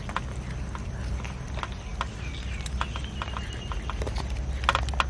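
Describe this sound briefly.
Many cats eating cooked rice together: quick, irregular wet chewing and lip-smacking clicks.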